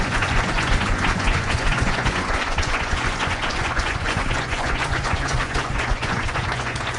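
Audience applauding, a crowd's steady clapping that eases off slightly toward the end.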